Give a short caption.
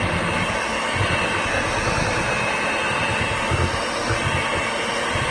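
Electric hand mixer running steadily, its beaters whipping a chilled, set mixture of shea butter and oils into a cream in a stainless steel bowl.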